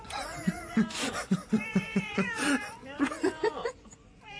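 A voice in a quick run of short, pitched pulses, about four or five a second, in a rhythm like laughter, stopping about a second before the end.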